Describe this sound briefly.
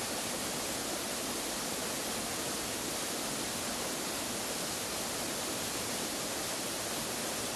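Small waterfall pouring into a rock pool: a steady rush of falling water.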